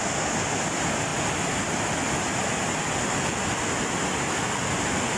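Rain-swollen river rapids rushing over rocks in whitewater: a steady, loud rush of water with no breaks.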